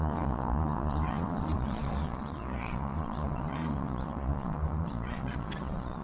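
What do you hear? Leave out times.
Bullfrogs calling faintly over a steady outdoor hiss.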